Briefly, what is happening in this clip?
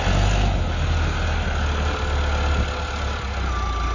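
Nasco Auto Handler rough-terrain forklift engine running as it carries a car on its forks.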